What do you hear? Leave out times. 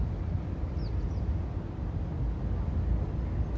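Steady low rumble of an EP07 electric locomotive moving slowly while shunting, with two faint high bird chirps.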